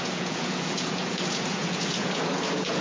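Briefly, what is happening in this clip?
Steady rain falling on a wet concrete patio and lawn, with many scattered sharp drop hits.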